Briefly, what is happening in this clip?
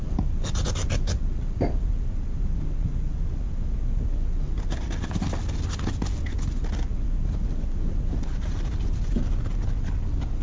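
A small brush scrubbing grime off a motorcycle's front sprocket and the back of the sprocket cover.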